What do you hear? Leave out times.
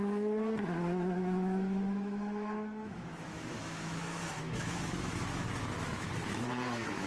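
Rally car engines driven hard through a tarmac hairpin. The pitch climbs through each gear, breaks off at the shifts and falls away on braking and downshifting, with the cars coming past one after another.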